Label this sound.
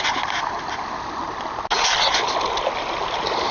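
stream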